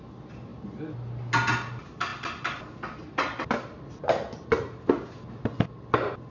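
Kitchen clatter: a string of sharp knocks and clinks from utensils, dishes and pans being handled, roughly two a second, starting about one and a half seconds in, over a low steady hum.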